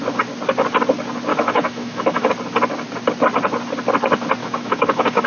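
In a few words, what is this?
pencil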